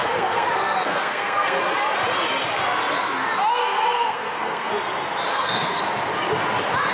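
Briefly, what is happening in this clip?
Indoor volleyball play in a large, echoing hall: the sharp smacks of balls being hit and short high squeaks of shoes on the sport court, over a steady din of many players' and spectators' voices from several courts.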